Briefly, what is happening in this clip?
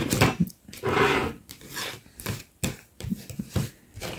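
Stiff plastic diamond-painting coasters clicking, rubbing and scraping against each other in irregular bursts as a stack of them is handled and pulled apart.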